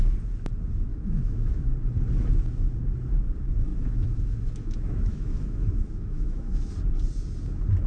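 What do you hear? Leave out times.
Land Rover driving slowly off-road: a steady low rumble of engine and tyres, with a few sharp clicks.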